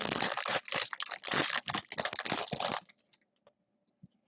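Foil trading-card pack wrapper crinkling and tearing in the hands for about three seconds, then stopping.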